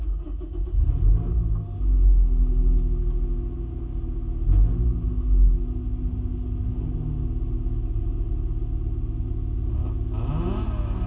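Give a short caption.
Mini figure-8 race car's engine heard from inside its stripped cabin, idling with the throttle blipped a few times.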